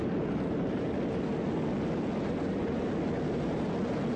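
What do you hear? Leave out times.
Suzuki superbike's inline-four engine held at high revs near top speed, with heavy wind rush over the fairing.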